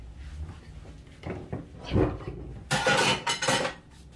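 Dishes and cutlery clattering in a kitchen sink: a few light knocks about one and a half seconds in, then a louder run of clatter lasting about a second.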